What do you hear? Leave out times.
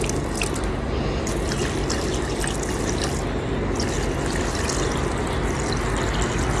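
Water poured out of a drinking glass onto the ground, splashing and dripping in uneven spells, over a steady low background rumble.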